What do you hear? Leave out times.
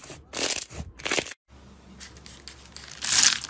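Hands squishing slime, full of sharp sticky pops and clicks. For most of the stretch it is clear slime packed with foam beads, crackling and crunching densely as fingers press and knead through it; before and after, softer slime gives louder, more spaced-out pops.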